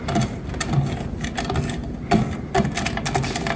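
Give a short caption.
Thin strands of set milk chocolate clicking and snapping lightly as fingers gather and press them together on a frozen cutting board.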